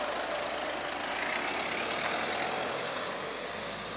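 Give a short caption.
Ford hatchback's engine changing pitch as it pulls away and drives along a street.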